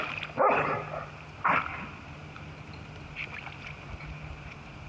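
A dog pouncing in shallow water, two sharp splashes about a second apart, then small faint sloshing.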